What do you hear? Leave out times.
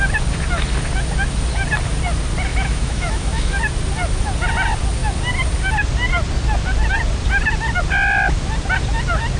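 Quail call played through a speaker as a trap lure.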